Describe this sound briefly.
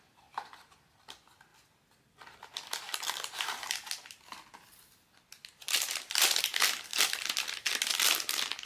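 Blind-box packaging being crinkled and torn open by hand, in bursts with short pauses.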